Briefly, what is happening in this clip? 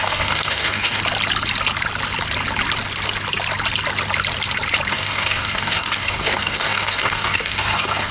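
Water trickling and splashing steadily into a koi pond, with a steady low hum underneath.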